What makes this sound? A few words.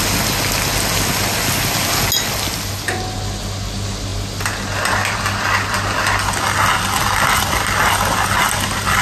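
frying food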